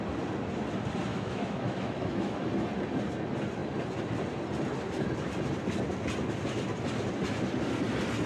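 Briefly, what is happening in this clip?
Freight train cars rolling past at close range: a steady rumble of wheels on rail with a continuous clickety-clack, as flatcars give way to tank cars.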